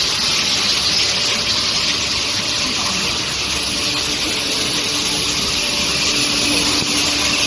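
Steady rushing, hissing machinery noise of a long-bar induction heat-treatment furnace line running, with a thin high whine throughout and a low steady hum joining about three and a half seconds in.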